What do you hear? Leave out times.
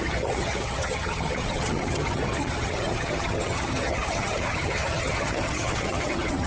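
River water flowing and trickling steadily around the microphone.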